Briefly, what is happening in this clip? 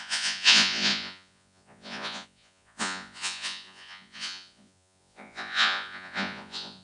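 Hands working a zip tie through the flange of a 3D-printed plastic exhaust duct pressed against a laser's sheet-metal cabinet: irregular plastic scrapes, rustles and sharp clicks in short bursts.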